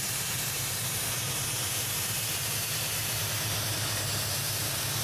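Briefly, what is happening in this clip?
Pacific National NR-class GE diesel-electric locomotives passing under power as they climb away up a gradient.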